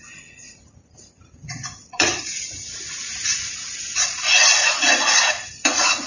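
A stainless steel frying pan on a gas burner, quiet at first. About one and a half seconds in, a loud sizzle starts suddenly as liquid hits the hot, spiced oil. A metal spoon then stirs and scrapes in the pan, with the sizzling going on underneath.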